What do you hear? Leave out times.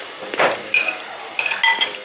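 Cutlery and dishes clinking during a meal: irregular sharp clicks and short ringing clinks, a few at a time with pauses between.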